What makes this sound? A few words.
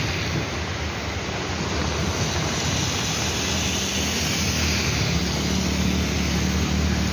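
rain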